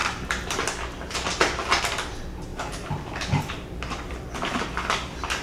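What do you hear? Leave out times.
Plastic mandarin bag crinkling and mandarins clicking and knocking as they are handled and set down on a tiered serving stand, in an irregular run of sharp clicks.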